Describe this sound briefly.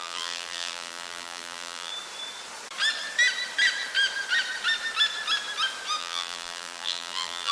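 Red-legged seriemas calling.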